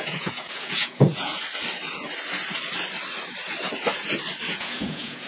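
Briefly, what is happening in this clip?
Plastic wrapping rustling and crinkling as it is handled and pulled off a flat-screen TV panel.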